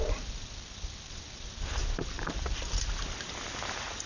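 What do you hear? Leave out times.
Water splashing and swirling beside a small boat.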